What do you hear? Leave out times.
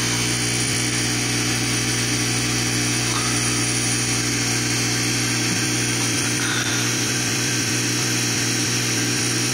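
Steady low electrical hum with a faint hiss from a running aquarium's equipment, unchanging throughout.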